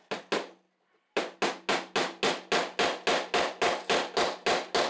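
Hammer driving a cable staple over Romex cable into a wooden backboard: three quick blows, then after a short pause a steady run of about fifteen blows at roughly four a second.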